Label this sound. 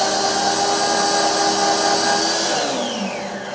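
citrus juicer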